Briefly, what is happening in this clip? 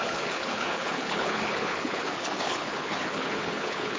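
Scallion bread dough deep-frying in a wide wok of hot oil.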